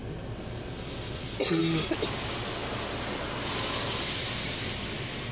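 Car wash water spray hissing against the car, heard from inside the cabin, swelling and then fading about three and a half to four and a half seconds in. About one and a half seconds in, a short sharp sound, followed by a smaller one, stands out over the wash.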